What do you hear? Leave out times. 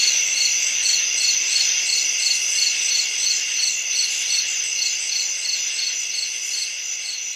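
Summer night chorus of crickets.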